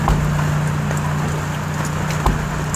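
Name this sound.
motor vehicle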